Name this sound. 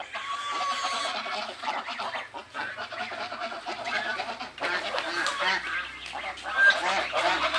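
goose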